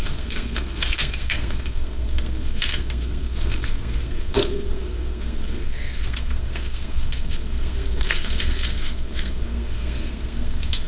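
A roll of glue dots being unrolled and a dot peeled off its backing strip: crackling and crinkling of the release tape, with scattered small clicks and taps of paper and a wooden pick on the table.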